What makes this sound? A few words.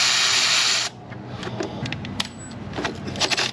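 electric ratchet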